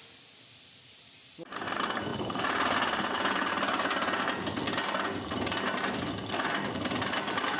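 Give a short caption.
Tyre buffing machine's rotating cone rasp grinding the old tread off a spinning tractor tyre: a loud, rough, rasping grind that rises and falls in strength.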